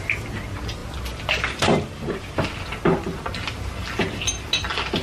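Close-up eating sounds: crunchy bites into sauce-dipped fried chicken, with wet chewing and mouth smacking, as a string of irregular sharp crackles and clicks.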